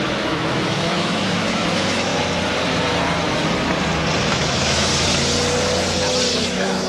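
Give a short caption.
A pack of speedway saloon cars racing on a dirt oval, several engines running hard at once.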